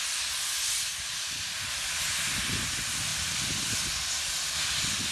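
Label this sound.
steam locomotive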